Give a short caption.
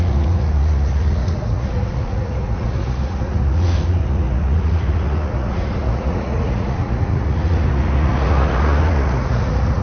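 Road and wind noise on a cyclist's clip-on microphone during a bicycle ride, with a heavy low rumble throughout.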